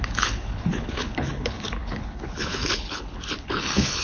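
A person chewing a bite of shredded chicken taco in a fried shell: faint, scattered small crunches and mouth clicks, with a brief rustle near the end.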